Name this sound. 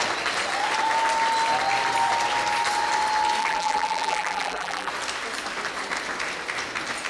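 applause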